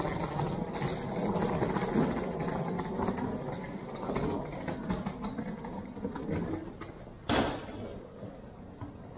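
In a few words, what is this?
mechanical noise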